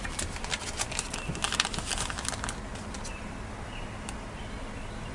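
Light crinkling and quick clicks from handling a small plastic bead packet, densest over the first three seconds and then thinning to a few scattered ticks.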